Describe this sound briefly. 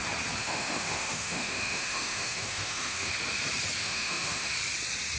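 Steady compressed-air hiss of a paint spray gun spraying the panel.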